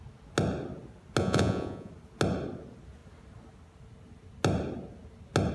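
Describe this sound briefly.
Sound of a single neuron's spikes, recorded by an electrode inside a patient's brain and played over loudspeakers: about six sharp pops at irregular intervals, each trailing off in the hall's echo. The firing is sparse, the cell's activity between bursts.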